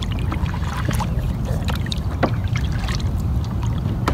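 Small water sounds around a plastic fishing kayak: scattered light ticks, drips and splashes against the hull over a low steady rumble.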